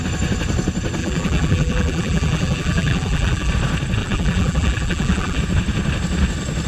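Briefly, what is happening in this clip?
Boeing CH-47 Chinook tandem-rotor helicopter close by: a steady high turbine whine over the rotor noise as it lifts off, fading as it flies away.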